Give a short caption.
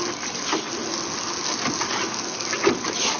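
Garden hose spray hissing steadily.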